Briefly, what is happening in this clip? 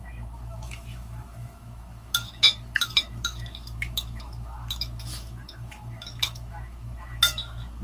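Metal fork clinking and scraping against a clear glass plate while noodles are eaten.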